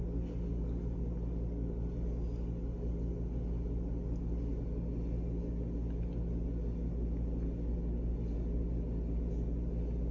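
Steady low machine hum made of several steady low tones, unchanging throughout: indoor room tone.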